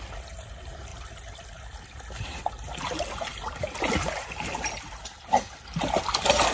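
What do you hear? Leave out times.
Dog wading through a shallow muddy stream pool, the water sloshing and splashing around it.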